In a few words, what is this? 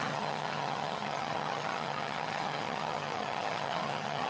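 ambient noise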